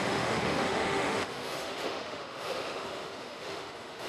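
Car body-shop assembly-line machinery noise: a loud steady machine hiss that cuts off abruptly about a second in, giving way to quieter machine noise with a few brief swells.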